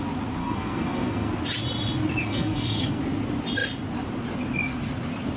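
Steady low rumble, with a sharp click about one and a half seconds in and another about three and a half seconds in.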